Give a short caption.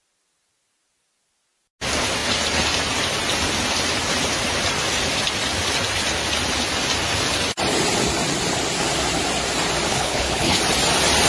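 Steady rushing noise of heavy rain and flowing floodwater.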